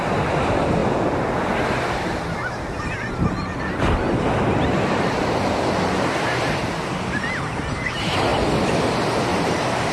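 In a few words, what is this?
ocean waves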